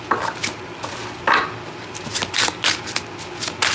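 Tarot deck being shuffled and handled by hand: a scattered run of short, sharp card clicks, the loudest about one and a half seconds in, with several more in the second half.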